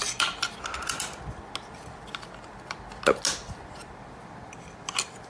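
Scattered short plastic clicks and taps as a HyperTough work light's plastic housing and circuit board are handled and fitted during a teardown. The clicks come in a cluster at first and a loud pair about three seconds in.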